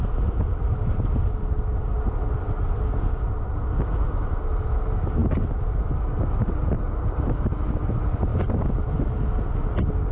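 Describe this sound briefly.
Wind buffeting the microphone over the steady hum of a Super73 RX electric bike's rear hub motor and tyres rolling at speed on asphalt.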